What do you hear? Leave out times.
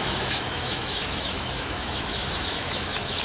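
Small birds chirping: dense runs of short, high, falling calls throughout.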